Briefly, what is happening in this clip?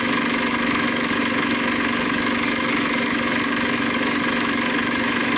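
Steady mechanical running noise with a fine, fast rattle, unchanging throughout.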